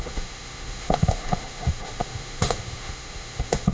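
Irregular sharp clicks and knocks as a plastic shaker cup holding ice and water is handled and carried, the ice knocking inside it; the loudest come about a second in and about two and a half seconds in.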